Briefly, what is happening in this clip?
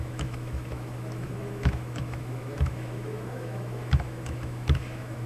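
Slow, uneven typing on a computer keyboard: single keystrokes with short pauses between them, over a steady low hum.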